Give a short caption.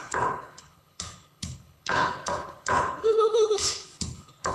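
Stone pestle pounding and crushing garlic cloves on chili spice paste in a flat stone mortar (Indonesian cobek and ulekan).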